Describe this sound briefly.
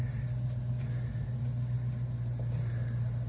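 Pickup truck engine idling steadily, a low even hum.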